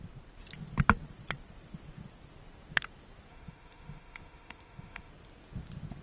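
Scattered sharp clicks and light knocks as trapping gear is handled in the hands, with a loud double click about half a second in and another single click about two and a half seconds in.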